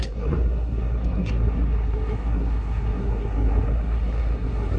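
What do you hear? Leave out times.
Caterpillar crawler excavator's diesel engine running with a deep rumble and a steady whine, with scattered metal clanks as the machine moves on its steel tracks.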